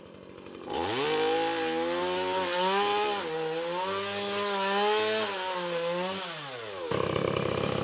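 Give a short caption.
Two-stroke gas chainsaw revving and cutting through the woody stems of a large shrub. The engine pitch rises and falls in repeated runs under the throttle, with several abrupt breaks between them.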